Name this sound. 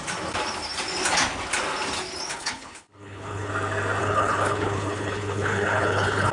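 loom, sewing machine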